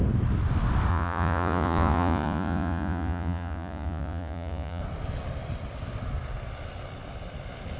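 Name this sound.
drone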